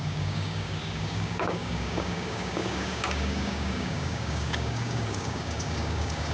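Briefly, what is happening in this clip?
A few light, sharp clicks and taps from an X-Acto knife and a glue syringe being handled against a veneered plywood chair back, over a steady low hum.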